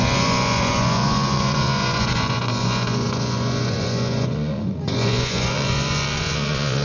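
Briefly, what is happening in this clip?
Several dirt bike engines revving up and down, their pitch rising and falling again and again as the bikes labour through deep mud.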